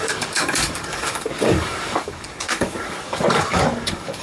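Irregular knocks, scrapes and crunches of loose wood and debris as someone moves through a cluttered doorway, several short separate noises a second or so apart, in a small room.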